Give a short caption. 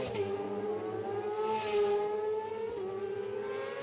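Racing sport motorcycle engine at full throttle.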